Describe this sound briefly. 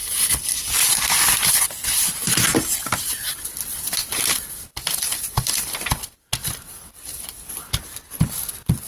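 Paper and card being handled on a cutting mat.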